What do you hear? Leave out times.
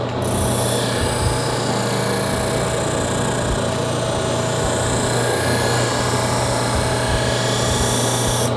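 Bench grinder motor running steadily while a pocket knife blade is held against the spinning abrasive wheel, giving a high grinding hiss as the edge is finished after a chip was ground out.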